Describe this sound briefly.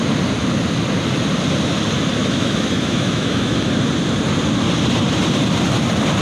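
Ocean surf breaking on a beach.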